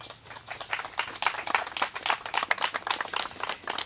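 A small group of people applauding, with many hand claps at an uneven pace. The clapping picks up over the first second.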